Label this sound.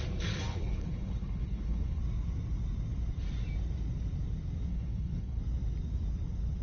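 steam locomotive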